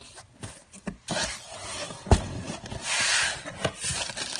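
A cardboard shipping box being opened by hand: flaps folded back, with cardboard and plastic air-pillow packing rubbing and scraping as the contents are handled. One sharp knock comes about two and a half seconds in, and there is a louder stretch of rustling a little after.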